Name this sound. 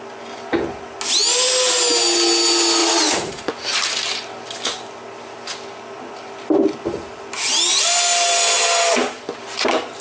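cordless drill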